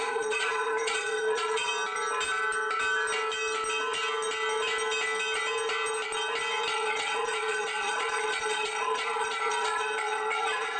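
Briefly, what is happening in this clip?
Temple bells rung rapidly and without pause during an aarti, a dense, even clanging over a steady held tone.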